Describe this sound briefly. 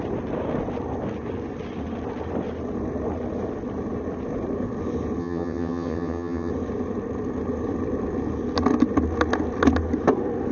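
Steady wind noise on the microphone with road noise from a moving road bike, and cars passing.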